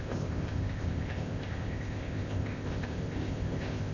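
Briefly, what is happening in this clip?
Norfolk Southern freight train passing close.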